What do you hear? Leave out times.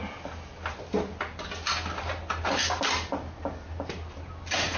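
Scattered clicks, knocks and rattles of hand work on a gutted CRT television: wires and metal fittings being pulled and cut around the picture tube and its plastic case.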